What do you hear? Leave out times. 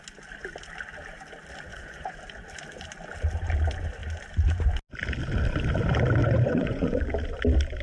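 Muffled underwater sound picked up by a submerged action camera: water swishing and gurgling.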